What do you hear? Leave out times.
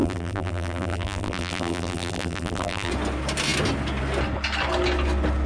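Excavator's diesel engine running steadily under load while its bucket tears, crushes and bends the rusted sheet metal and body of a pickup truck. Repeated cracking, creaking and crunching of metal gives way at irregular moments all through.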